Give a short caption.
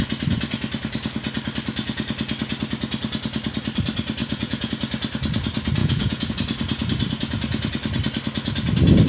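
An engine running steadily, with louder low rumbles several times.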